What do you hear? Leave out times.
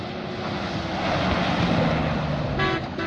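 An off-road rally jeep passes at speed.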